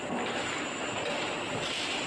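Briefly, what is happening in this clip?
Test papers being passed forward and collected: faint paper rustling with scattered light knocks, about half a dozen of them, at irregular intervals.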